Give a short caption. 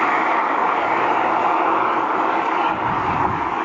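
Steady rush of road traffic: vehicles going by close at hand.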